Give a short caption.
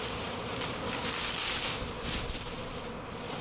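Many honey bees from a disturbed hive flying around and buzzing in a steady, dense hum.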